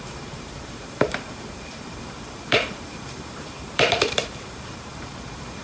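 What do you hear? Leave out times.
Sharp, short plastic clicks as the wall of a thin plastic tub is pressed and flexed while a soldering iron tip melts through it.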